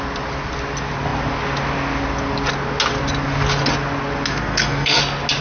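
Metal clinks and taps of hand tools on a rusty steel mower blade and deck as the blade is worked loose, quickening in the second half. A loud metallic clank comes near the end. A steady low hum runs underneath.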